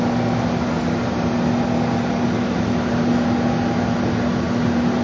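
Steady machine hum: a constant low tone over an even hiss, with no change or distinct events.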